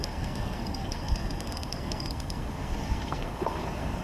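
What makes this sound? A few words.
fishing reel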